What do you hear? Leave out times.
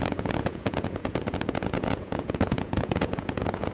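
Fireworks going off.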